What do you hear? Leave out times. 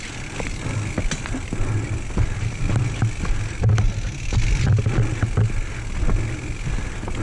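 Santa Cruz Nomad full-suspension mountain bike descending rocky dirt singletrack: tyres crunching over stones and the bike rattling with many irregular knocks and clicks, over a low rumble.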